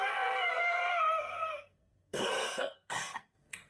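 A man's long drawn-out vocal wail, wavering and sliding down in pitch, followed by two short rough coughs and a brief sharp breath sound.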